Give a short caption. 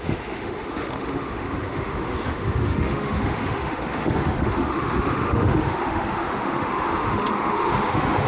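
Wind buffeting a phone microphone outdoors.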